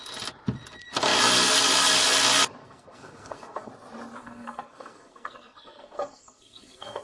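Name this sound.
power tool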